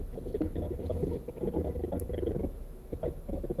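A video's soundtrack playing back faintly through computer speakers from an editing timeline, heard low and muffled with little above the bass.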